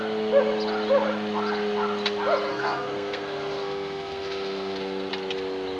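A dog yipping and whining in short rising cries, several in the first half, over a steady droning tone of several pitches that continues throughout.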